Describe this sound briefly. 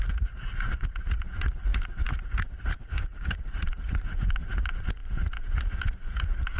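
Handling noise from a GoPro riding on a running puppy's back.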